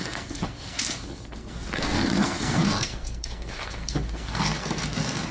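Cardboard boxes being handled and opened: irregular rustling and scraping with scattered light knocks and clicks.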